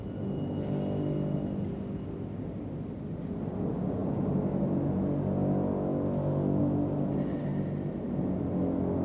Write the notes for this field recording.
Roma, Basilica Sanctae Mariae supra Minervam. Roma, Basilica of Saint Mary Above Minerva. WLD - world listening day